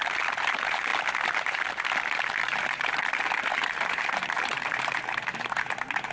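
A crowd applauding, the clapping thinning out and dying away near the end.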